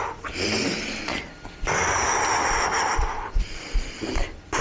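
A woman's pretend snoring: rhythmic, exaggerated breaths in and out, the loudest a long breathy exhale from about two seconds in lasting over a second, with a few low bumps underneath.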